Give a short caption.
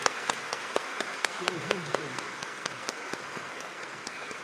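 Audience applauding.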